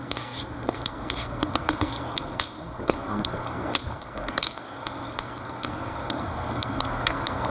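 Wood campfire crackling: irregular sharp pops and snaps, a few a second.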